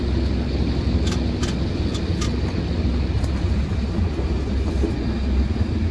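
Truck's engine and road noise heard from inside the cab while driving, a steady low rumble. A few short, light clicks come between about one and three and a half seconds in.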